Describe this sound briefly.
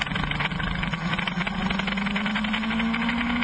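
Kawasaki ZX-12R inline-four engine under way at track speed, with heavy wind rush on the bike-mounted microphone.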